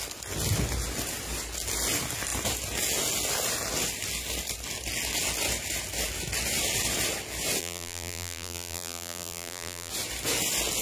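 Plastic garment bag crinkling and rustling as it is handled, with cloth shuffling, in irregular small crackles throughout.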